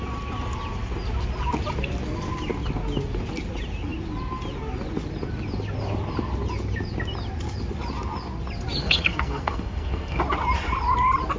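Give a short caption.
A flock of fighting chickens clucking and calling as they peck at feed.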